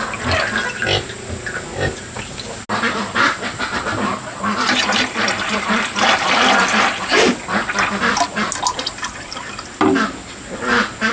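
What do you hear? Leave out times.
Ducks quacking on and off, mixed with a plastic scoop dipping and knocking in a metal wok of rendered pork-fat oil and the oil being poured.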